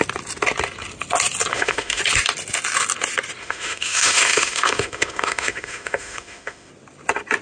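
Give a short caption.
Lip balm packaging being torn open and crinkled by hand.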